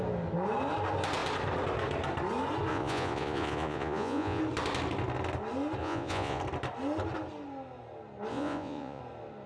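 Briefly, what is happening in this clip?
BMW M2's turbocharged straight-six being revved while stationary: a series of quick rev blips, each rising and falling in pitch, with bursts of crackling exhaust pops as the revs drop, echoing in an underground car park.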